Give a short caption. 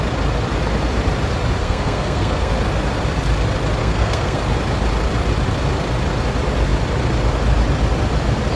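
Outdoor background noise: a steady, fluctuating low rumble with no distinct events.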